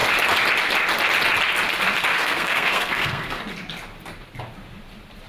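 Audience applauding, a dense patter of many hands that holds for about three seconds and then dies away.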